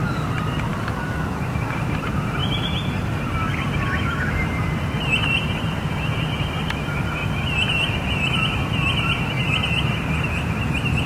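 Dawn bird chorus of distant birds calling, with runs of quick, high repeated chirps recurring through it over a steady low background.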